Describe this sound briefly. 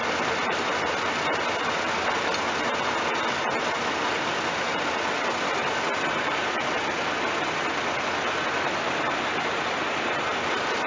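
New Holland CR combine's engine running steadily, supplying hydraulic oil to the rotor reverser.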